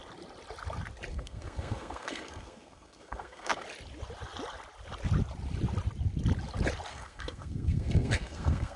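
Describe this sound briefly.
Small lake waves lapping and splashing on a pebble shore, with a constant patter of small splashes and clicks.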